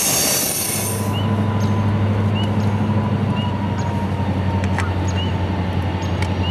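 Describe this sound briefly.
CSX diesel locomotive sounding its horn as it approaches.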